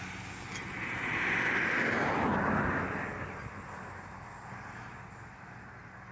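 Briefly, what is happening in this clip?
JCB Fastrac tractor towing a silage trailer drives past over maize stubble and away.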